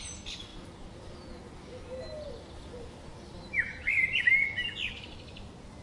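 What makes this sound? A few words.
bird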